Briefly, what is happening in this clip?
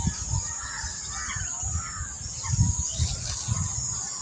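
Outdoor pond ambience: wind buffeting the microphone in irregular low gusts, with faint scattered chirps of small birds and a steady high-pitched tone in the background.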